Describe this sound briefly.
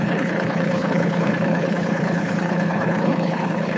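Mahindra 1526 compact tractor's diesel engine running steadily while the tractor is driven.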